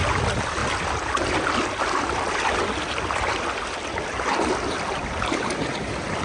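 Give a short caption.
Shallow sea water sloshing and splashing as horses wade through it, with wind buffeting the microphone in occasional low gusts.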